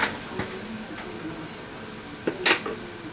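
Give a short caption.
Clicks, knocks and light rattling of tools and small parts being picked up and set down on a workbench.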